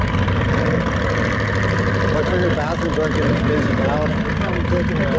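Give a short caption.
Hobby stock race cars' engines idling and running slowly under a caution, a steady low engine drone with small shifts in pitch as cars move.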